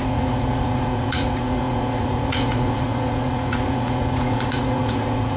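A few sharp, short metallic clicks from a small screwdriver working a screw into the arm-lift mechanism of a Technics SL1400MK2 turntable, two louder ones about one and two seconds in and fainter ones after, over a steady low hum.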